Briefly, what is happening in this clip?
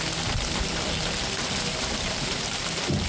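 Steady rain falling, an even patter of many small drops.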